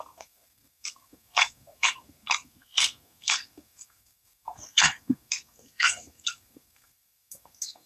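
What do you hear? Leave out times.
Close-miked eating sounds.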